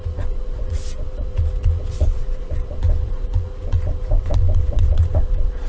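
Stylus writing on a drawing tablet: a run of light taps and scratches with soft low knocks, over a steady electrical hum.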